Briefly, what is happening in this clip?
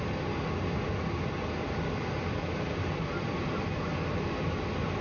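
Fokker 50's twin turboprop engines and propellers running steadily on the landing rollout, heard from inside the cockpit as a constant, even noise.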